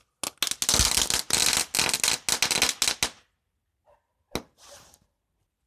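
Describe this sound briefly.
Small firecrackers going off in a string of sharp cracks.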